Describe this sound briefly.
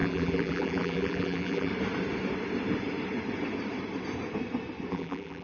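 Goods train of covered wagons rolling past on the rails, a dense rumble of wheels with some clickety-clack.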